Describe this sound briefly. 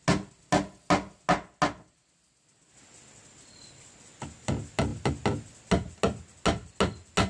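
Hammer driving nails into old wooden planks.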